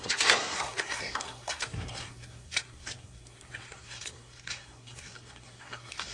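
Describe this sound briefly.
Water splashing and sloshing in a metal stock-tank pool as a big cat paws at a floating watermelon.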